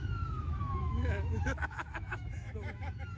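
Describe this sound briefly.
Emergency-vehicle siren wailing, its pitch climbing slowly and falling back in long cycles, over the steady low rumble of idling car engines.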